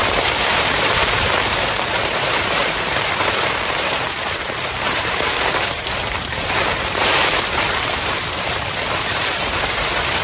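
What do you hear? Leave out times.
Rain falling on the Vango Banshee 200 tent's flysheet, heard from inside the tent.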